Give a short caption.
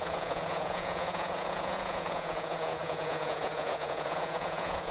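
FPV quadcopter's brushless motors and propellers running with a steady whine, heard up close through the onboard action camera's microphone. The pitch wavers slightly with throttle.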